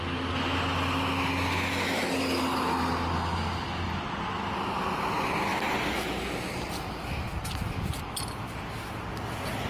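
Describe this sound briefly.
Road traffic passing: cars and trucks driving by one after another, each swelling and fading.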